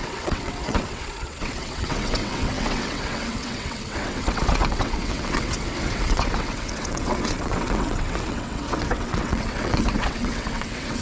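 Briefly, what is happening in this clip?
Full-suspension mountain bike rolling down a dirt forest singletrack: a continuous rumble of tyres on dirt and roots, with frequent clicks and knocks as the bike rattles over bumps.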